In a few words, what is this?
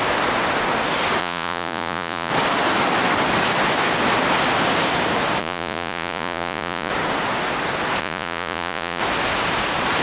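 surf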